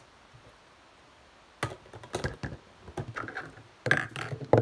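Plastic cups and a plastic tub being handled on a tabletop: a run of sharp knocks, taps and clatters that starts about two seconds in and comes thicker near the end.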